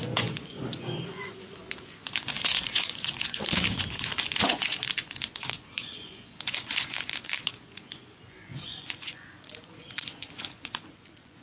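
Sealed Cadbury Perk chocolate bar wrappers crinkling and crackling as they are handled and turned over, in irregular bursts that are busiest from about two to seven and a half seconds in.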